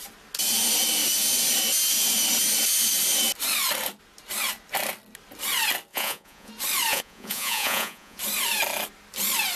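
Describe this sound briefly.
Cordless drill boring into plywood: after two knocks in a quiet start.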